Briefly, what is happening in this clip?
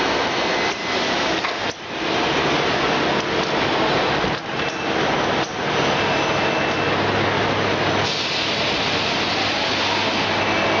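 Steady machine-shop noise from CNC lathes and the robot arm tending them running: a dense hiss with faint whines and a few knocks.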